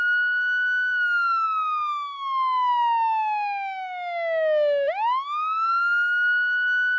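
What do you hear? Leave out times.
Wail siren: a tone that rises quickly.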